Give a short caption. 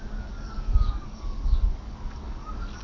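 Emergency-vehicle siren.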